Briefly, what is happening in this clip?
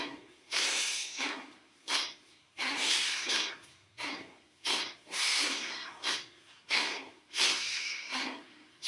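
Hard, rhythmic breathing of people swinging kettlebells.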